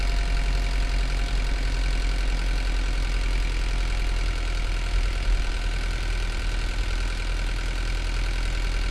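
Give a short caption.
Hino Liesse minibus's J05D 4.7-litre four-cylinder diesel engine running steadily at an even engine speed, a deep rumble with a faint whine above it.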